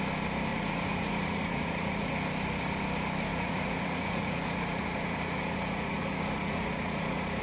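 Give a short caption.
A train's diesel engine idling, a steady, unchanging drone.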